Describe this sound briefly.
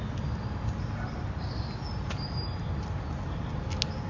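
Short, faint bird chirps over a low, steady outdoor rumble, with a few sharp clicks.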